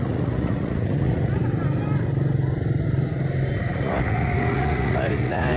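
A motorbike engine running steadily close by, with people's voices coming in from about three and a half seconds in.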